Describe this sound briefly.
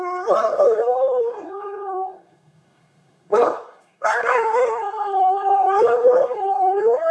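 A dog howling: long, wavering howls that slide down in pitch, in several bouts with short pauses between them.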